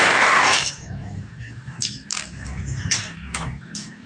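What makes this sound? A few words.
rooster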